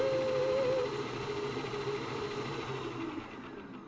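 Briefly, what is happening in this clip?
Kenwood Cooking Chef stand mixer's motor running with a beater spinning in an empty stainless steel bowl.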